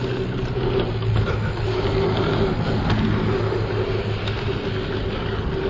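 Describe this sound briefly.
Wind rushing over the microphone of a camera worn by a bike rider, mixed with tyres rolling and crunching on packed dirt through a dirt-jump line, with a steady hum underneath.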